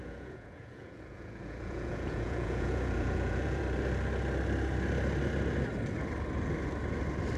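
Motorcycle engine pulling in first gear up a steep climb, growing louder about two seconds in and then holding steady.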